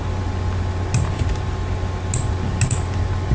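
Four sharp clicks of a computer's controls, the last two close together, over a low steady hum.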